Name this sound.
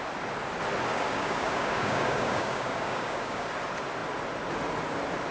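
surf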